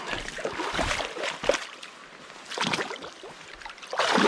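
Shallow river water splashing and sloshing in irregular bursts around a salmon being released by hand. The biggest splash comes a little past four seconds in.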